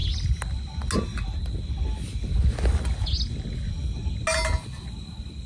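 Portable butane canister stove being lit. A single sharp click comes about half a second in, and a few seconds later a steel saucepan clanks down onto the burner with a brief metallic ring. A low rumble runs underneath until near the end.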